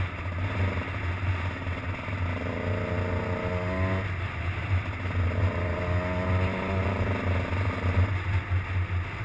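Dirt bike engine running under way, its pitch rising as it accelerates, dropping suddenly about four seconds in at a gear change, then rising again and holding steady.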